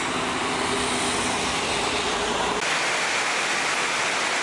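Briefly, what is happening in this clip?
Airbus A330-343's Rolls-Royce Trent 700 turbofans running as the jet comes in low and lands on a wet runway, over a steady hiss of heavy rain.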